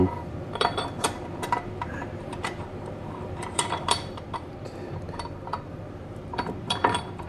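Irregular metallic clicks and clinks of steel transmission parts being handled and seated in the aluminium case of an A6MF1 automatic transmission, as a shaft with a tapered roller bearing is fitted during reassembly.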